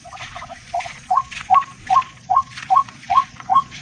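A tikling (rail) calling: a steady series of short, hooked call notes, each rising then levelling off, about two and a half a second. The notes begin softer and quicker and grow regular about a second in, over light rustling.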